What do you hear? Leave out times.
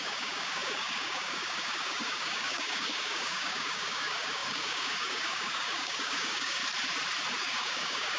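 Steady outdoor ambience: an even, unbroken hiss with no distinct calls or knocks.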